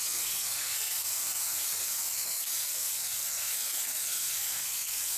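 Chopped tomatoes sizzling in hot oil in a kadai with sautéed onions and green chillies: a steady hiss as their juice hits the hot pan.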